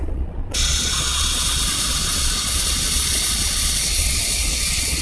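Canon F-1's mechanical self-timer running after it is released: a steady, high buzz from its escapement that starts suddenly about a second in and keeps going as the lever winds back.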